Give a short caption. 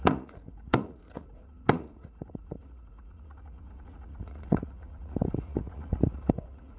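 Firecrackers and fireworks going off.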